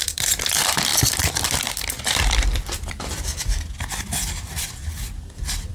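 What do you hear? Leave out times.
A Yu-Gi-Oh! King's Court foil booster pack being torn open by hand, the wrapper crinkling as it rips.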